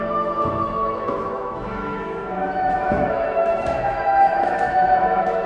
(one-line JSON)
{"title": "Sophienstraße, Berlin, Germany - wooden staircase", "date": "2013-05-25 12:00:00", "description": "walk down and out and up and down on the wooden staircase to the choir, accompanied with church bells and choir exercises", "latitude": "52.53", "longitude": "13.40", "altitude": "45", "timezone": "Europe/Berlin"}